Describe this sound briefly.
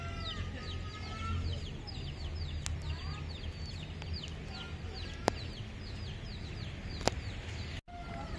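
Chickens clucking and birds chirping in quick, high, falling notes over a low steady rumble.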